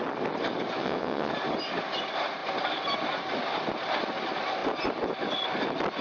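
Crawler bulldozer driving over dirt: its diesel engine running under a continuous clatter of the steel tracks, with short, repeated high squeals from the track running gear.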